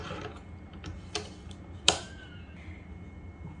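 A few light plastic clicks from a Cricut Joy's tool carriage as the blade housing is handled in its clamp, the sharpest about two seconds in.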